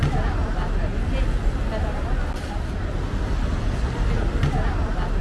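Busy pedestrian street ambience: passers-by talking and a general crowd murmur, over a steady low rumble of road traffic.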